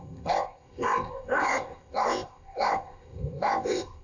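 A dog barking repeatedly, about two short barks a second, some of them close together, with no pause long enough to stop the run.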